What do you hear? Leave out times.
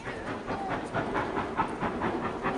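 LNER B12 steam locomotive's exhaust beating hard as it works a train uphill.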